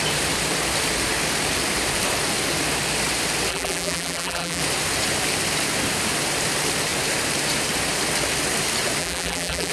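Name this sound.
rushing water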